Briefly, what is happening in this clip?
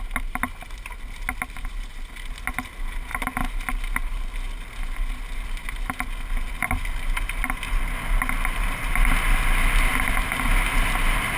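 GoPro HD camera rattling in its mount with many short clicks and knocks, over mountain-bike tyres running on a gravel path.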